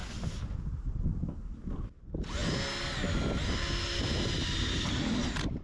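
Makita cordless drill driving a roofing screw through the corrugated steel roof sheet. It runs with a steady high whine for about three seconds from about halfway in, with a brief dip partway through, then stops.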